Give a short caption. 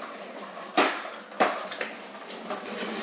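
Small wheels of a Razor kick scooter and a toddler's ride-on toy rolling over hard tile and wood floors: a steady rolling rumble with a few sharp clacks and knocks.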